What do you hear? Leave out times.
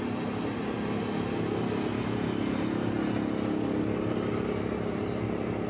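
GENOX GCV600 combo shredder-granulator running with a steady motor hum.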